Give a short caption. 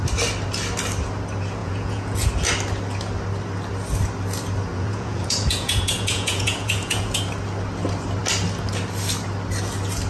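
Macaques biting and chewing crisp apple slices: scattered sharp crunches and snaps.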